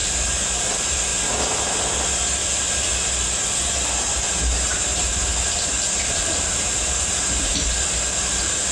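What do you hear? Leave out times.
Kitchen sink faucet running steadily while raw beef tips are rinsed under it to wash out the blood, with a few soft low thumps from handling.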